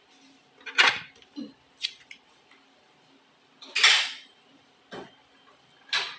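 Several short clatters and rustles of things being handled on a dining table. The sharpest comes about a second in, and a longer rustle comes about four seconds in.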